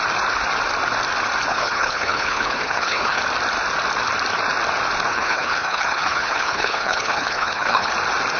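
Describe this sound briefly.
A small mountain creek splashing down a short rocky drop. The water runs in a steady, even rush that does not change.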